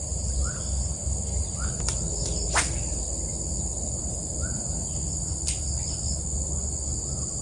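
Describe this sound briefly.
Steady high-pitched chorus of crickets and other insects over a low rumble.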